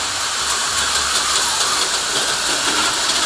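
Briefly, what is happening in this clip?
HO-scale model freight train running around the layout: a steady hum and rumble from its small electric motor and metal wheels on the rails.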